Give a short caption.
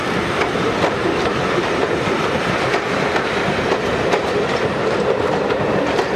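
M7 class 0-4-4 tank steam locomotive pulling away with its train: steady steam hiss and the running noise of the coaches rolling past.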